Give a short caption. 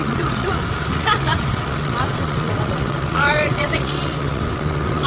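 Motor scooter engine running steadily while riding, with a low rumble of road and wind noise. Brief snatches of voices come through over it.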